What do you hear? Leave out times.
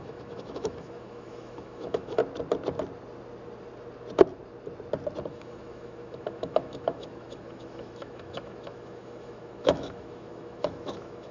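Scattered metal clicks, taps and knocks as the parts of an old DoAll drill press's power down-feed gear housing are handled and worked loose by hand.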